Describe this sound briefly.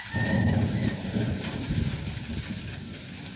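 Spotted dove cooing.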